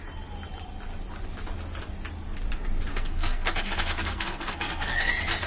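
A long metal spatula stirring and scraping a large aluminium cooking pot, clattering quickly against the bottom and sides. It grows louder from about two and a half seconds in.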